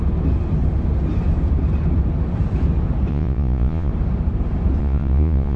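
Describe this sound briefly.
Freight cars of a passing train (tank cars, boxcars and covered hopper cars) rolling along the track in a steady low rumble, heard from inside a car, with a few faint ticks.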